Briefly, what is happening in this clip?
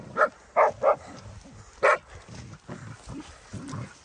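Wachtelhund tracking dog barking at the dead moose calf it has tracked down.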